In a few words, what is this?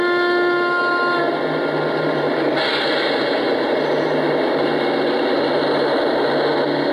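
model train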